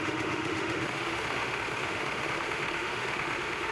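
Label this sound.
generator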